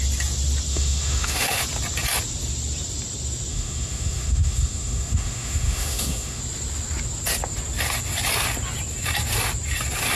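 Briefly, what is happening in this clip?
Flat-bladed garden shovel cutting into and lifting turf: irregular short scrapes and crunches of the blade driven through soil and grass roots, over a steady high insect drone.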